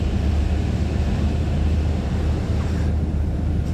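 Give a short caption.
Siemens B80 light rail car heard from inside, pulling away and gathering speed.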